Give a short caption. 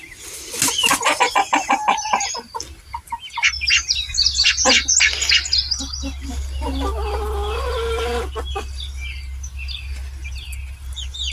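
A mixed flock of Black Australorp, Blue Laced Red Wyandotte, Bielefelder and Rhode Island Red chickens clucking and calling in bursts, with some quick runs of clucks.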